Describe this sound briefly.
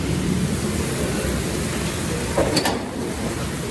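Steady rumbling of the Calico Mine Ride's train cars rolling through a rock tunnel.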